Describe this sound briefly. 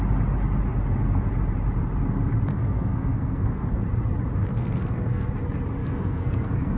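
Car engine and road noise heard from inside the cabin while driving on a highway.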